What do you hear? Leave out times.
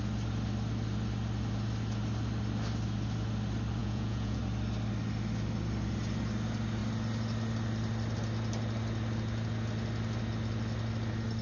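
Rotochopper MP2 horizontal grinder running on its Cat C7 diesel engine: a loud, steady, unchanging low drone.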